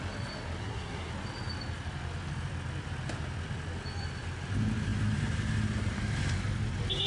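A vehicle engine idling steadily, which becomes louder from about five seconds in.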